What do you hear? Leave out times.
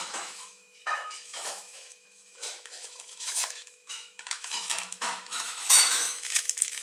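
Plastic wrapping crinkling and a cardboard phone box and its inserts being handled, in irregular bursts with light knocks and scrapes.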